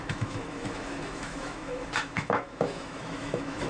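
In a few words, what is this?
rolling pin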